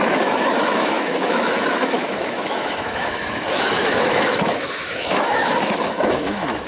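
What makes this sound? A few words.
RC truck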